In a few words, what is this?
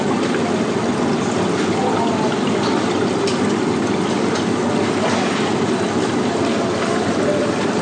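water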